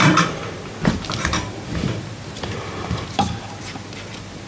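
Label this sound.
hand tools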